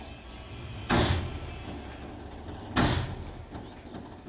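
Heavy metal bangs from a Tata tipper truck's raised dump body as it unloads soil, two about two seconds apart and a third starting at the very end, each ringing out briefly. Under them runs the low, steady rumble of the diesel engine idling.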